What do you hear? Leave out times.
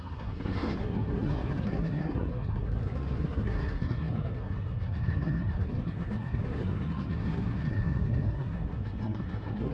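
Stand-up jet ski's two-stroke engine running at a steady low rumble.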